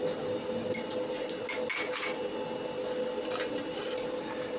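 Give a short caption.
Kitchen utensils clinking.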